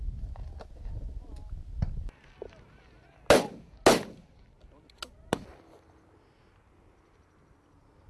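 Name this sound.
shotgun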